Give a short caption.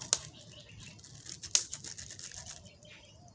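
Small twig fire crackling, with scattered sharp pops.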